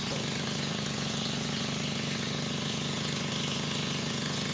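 A small engine running steadily and loud, most likely the engine of the water pump draining the fish pond. Its pitch steps up slightly just after the start and then holds even.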